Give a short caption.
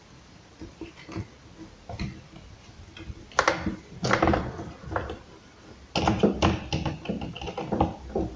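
Irregular clicks, taps and knocks of hands and a hand tool working on a Husqvarna 236 chainsaw's plastic housing and top handle.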